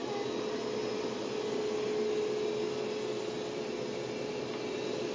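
Bissell ProHeat Pet Turbo upright carpet cleaner running: a steady suction-motor drone with a constant hum, unchanging throughout.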